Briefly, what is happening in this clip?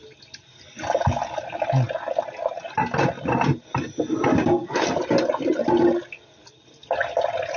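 Water running into a kitchen sink while dishes are washed by hand, with repeated clinks and knocks of dishes against each other and the sink.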